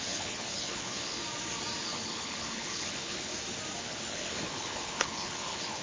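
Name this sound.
ambience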